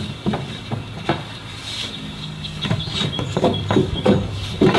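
A wooden panel knocking and tapping against an aluminium 80/20 extrusion frame as it is pushed in for a test fit: a scatter of light knocks, with a louder knock near the end.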